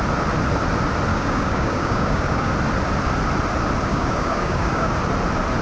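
Tall waterfall with a heavy flow: a steady, even rush of water falling and crashing into its plunge pool.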